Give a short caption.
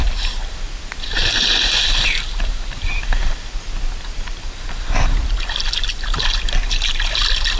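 Shallow lake water splashing as a released carp kicks free of the hands and swims off.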